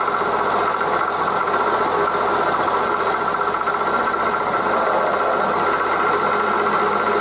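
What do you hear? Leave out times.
1938 Bridgeport M-head milling machine running.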